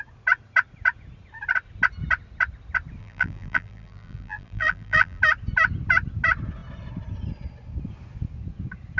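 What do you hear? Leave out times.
Wild turkeys yelping.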